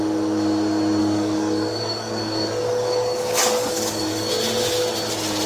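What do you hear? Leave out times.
Bissell CleanView upright vacuum running on carpet: a steady motor hum under rushing air as it is pushed back and forth over scattered debris.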